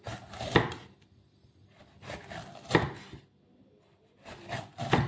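Cleaver slicing rings off a red bell pepper onto a wooden chopping block. There are three cuts about two seconds apart, each a pair of sharp knocks as the blade goes through the pepper and strikes the board.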